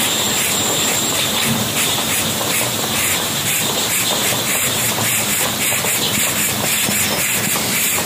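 Apsara charcoal pencil scratching on sketchbook paper in a run of quick short strokes, several a second, as hair is shaded in. Faint.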